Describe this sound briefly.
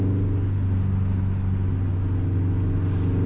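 2004 Subaru WRX STI's rebuilt 2.5-litre turbocharged flat-four, through a loud Crawford Gymkhana cat-back exhaust, running at a steady cruise with a continuous low drone.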